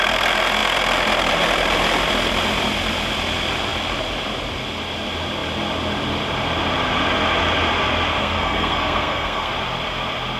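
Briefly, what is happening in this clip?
Automatic gantry car wash heard from inside the car: water jets spraying hard over the body and glass, over a machine hum.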